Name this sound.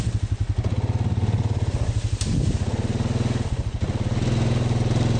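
ATV engine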